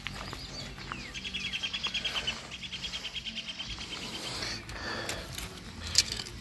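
A bird calling in two runs of quick, high, evenly spaced notes, about nine a second. A single sharp click comes near the end.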